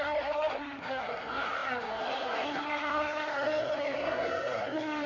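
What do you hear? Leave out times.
Hillclimb race car engines at full throttle, one car after another: the revs climb and drop back at each gear change.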